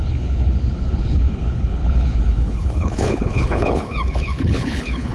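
A bird calling in a quick run of short, evenly repeated notes, about three or four a second, through the second half, over a steady low outdoor rumble.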